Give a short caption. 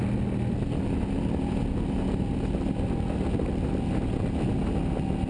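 Yamaha V Star 650 Custom's V-twin engine running steadily at highway cruising speed, heard from the handlebars with wind rushing over the microphone.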